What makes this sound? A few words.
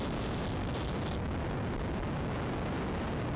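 wind noise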